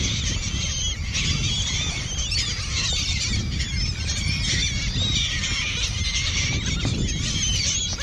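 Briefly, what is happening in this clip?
A large flock of gulls calling all at once, many short, high, overlapping calls, as the birds wheel and dive over a school of feeding fish. A steady low rumble runs underneath.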